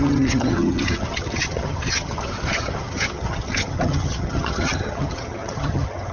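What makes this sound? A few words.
footsteps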